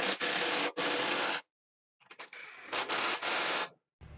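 Cordless impact wrench hammering as it drives a bolt at a scooter engine mount through a long socket extension, in two rattling bursts of about a second and a half each, with a short pause between them.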